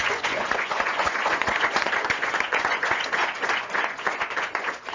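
Applause from a crowd, many hands clapping steadily.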